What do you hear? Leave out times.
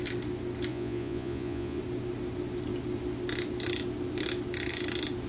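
A steady low hum runs under scattered short scrapes and clicks of metal parts being handled at a John Deere tractor's jacked-up front steering knuckle.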